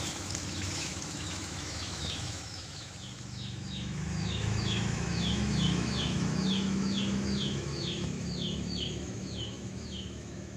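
A bird calling over and over in a fast string of short falling chirps, about two and a half a second, beginning a few seconds in. Under it a low hum swells and then fades in the middle.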